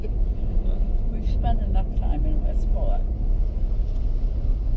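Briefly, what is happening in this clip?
Steady low rumble of a car's engine and tyres on a narrow road, heard from inside the cabin, with voices talking now and then over it.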